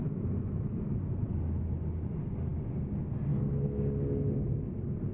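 Steady car cabin noise while driving: low engine and tyre rumble on a paved road, heard from inside the car.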